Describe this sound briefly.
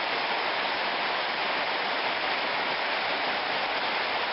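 Heavy rain pouring down: a loud, dense, even hiss that holds steady without a break.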